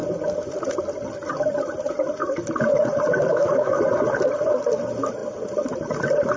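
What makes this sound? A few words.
bubbles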